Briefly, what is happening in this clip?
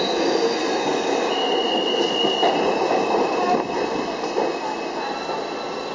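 An R68-series New York City subway train pulling into the station on steel rails.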